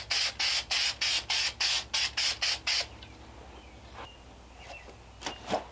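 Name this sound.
spray can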